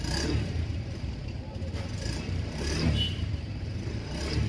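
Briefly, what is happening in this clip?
Honda Beat scooter's small single-cylinder engine idling steadily, started with the brake lever held.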